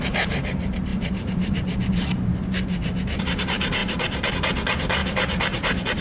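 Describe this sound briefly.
Hand nail file rubbing across fingernails in rapid back-and-forth strokes, in several bouts with short pauses between.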